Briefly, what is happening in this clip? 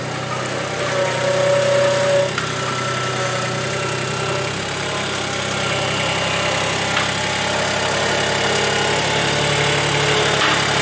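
Skid steer's engine running steadily as it pushes an old tractor across wet concrete, with a few light clanks.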